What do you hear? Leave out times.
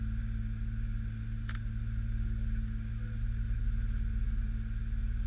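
Cabin noise of a Saab 2000 climbing out after take-off, heard at the window beside the wing.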